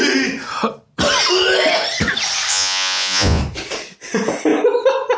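A man coughing and clearing his throat in several bouts, ending in a quick string of short coughs: his nose and throat are irritated by tear gas.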